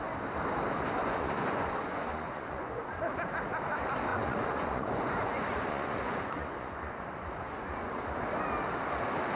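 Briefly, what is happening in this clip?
Small Baltic Sea waves breaking and washing up the sand at the water's edge, with wind on the microphone.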